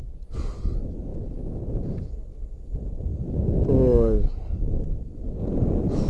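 A rope jumper panting and breathing hard into the body-worn camera's microphone while catching his breath after the jump, with a steady rumble of wind on the microphone. There is a short gliding voiced exclamation about three and a half seconds in.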